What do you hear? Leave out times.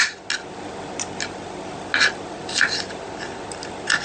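Kitchen knife chopping bell peppers on a cutting board: irregular sharp knocks of the blade striking the board, some in quick runs of several strokes.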